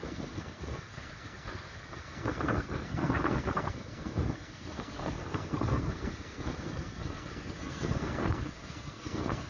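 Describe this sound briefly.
Rough sea surf churning around a concrete pier platform and washing over it, water pouring off its edges, swelling in irregular surges with wind buffeting the microphone.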